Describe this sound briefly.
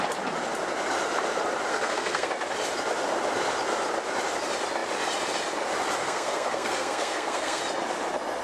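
Electric commuter train passing close at speed.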